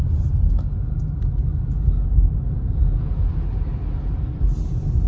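Steady low rumble of a car's engine and tyres heard from inside the cabin while driving on a snow-covered road.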